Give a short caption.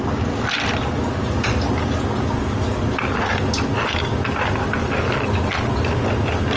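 Soaked soybeans tumbling and rattling into a steel bin.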